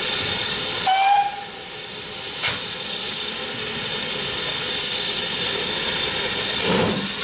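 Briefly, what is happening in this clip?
BR Standard Class 4MT tank locomotive pulling slowly away, its cylinder drain cocks hissing steam.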